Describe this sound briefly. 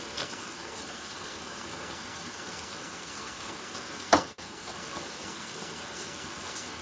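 A kitchen knife knocking on a plastic cutting board a few separate times while slicing green chillies and coriander.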